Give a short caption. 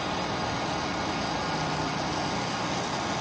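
Gas torch flame burning steadily with a continuous hiss, played on the pulley hub of a water pump to heat it loose from the bearing shaft.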